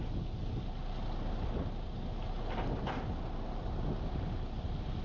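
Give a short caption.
Wind buffeting the microphone, a steady low rumbling noise.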